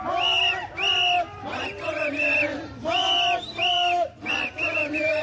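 A crowd of street protesters chanting and shouting together, loud shouted syllables repeating in a steady rhythm.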